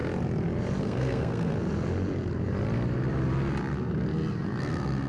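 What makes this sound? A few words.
dirt bike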